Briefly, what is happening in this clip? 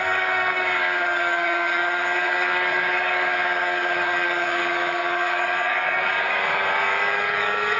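2006 Yamaha R6's 600 cc inline-four sport bike engine running at high revs on track, heard over steady wind rush.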